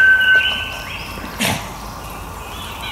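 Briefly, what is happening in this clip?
A person whistling to call a dog: two long held notes.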